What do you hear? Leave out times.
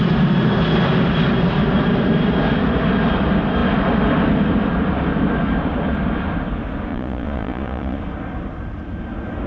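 Boeing 747-400F's four turbofan engines at takeoff power, a steady jet roar as the freighter climbs out overhead.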